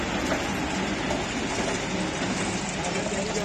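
Three-wheel road roller running steadily as it rolls along fresh asphalt, a continuous mechanical drone.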